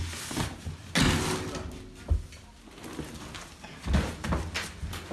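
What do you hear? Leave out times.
A handful of sharp knocks and thuds, like things being banged or set down.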